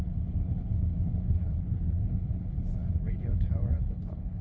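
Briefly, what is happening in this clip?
Steady low tyre and road rumble with wind noise inside the cabin of a Tesla Cybertruck cruising on the interstate; being electric, it has no engine note.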